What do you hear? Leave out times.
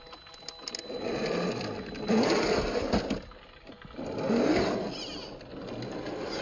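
Brushed 540-size 35-turn electric motor and gear drivetrain of an Axial SCX10 III 1/10-scale RC rock crawler whining in repeated swells as it crawls over rock, pitch rising and falling with the throttle, with a few clicks of tyres and chassis on stone.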